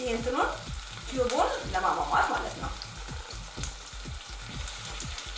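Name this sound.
frying pan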